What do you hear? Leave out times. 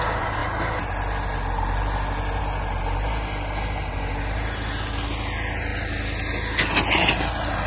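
Hydraulic excavator's diesel engine running steadily.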